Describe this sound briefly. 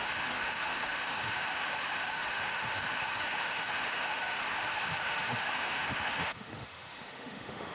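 Metal lathe running with a carbide-tipped tool cutting across the face of a metal gear blank.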